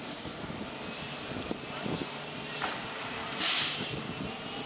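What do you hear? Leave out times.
Swinging pirate-ship ride in motion.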